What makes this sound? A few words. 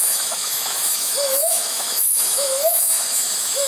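owl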